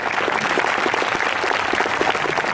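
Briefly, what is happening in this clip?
Audience applauding steadily.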